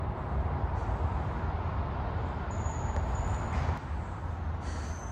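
Steady low background rumble with a light hiss, and two faint, brief high-pitched tones about two and a half and four and a half seconds in.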